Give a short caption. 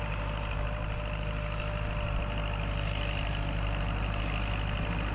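Kubota L4708 tractor's 47-horsepower diesel engine running steadily under load while pulling a ridging plough through the soil, growing louder as it comes close and passes alongside.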